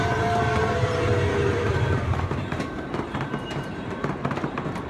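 Ride-on miniature train running on its track, with a low rumble, while a long multi-note whistle sounds and fades out about two seconds in. After that the wheels click irregularly over the rail joints.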